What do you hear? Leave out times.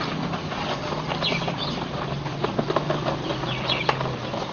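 Running feet tapping on a dirt pitch in quick, uneven succession.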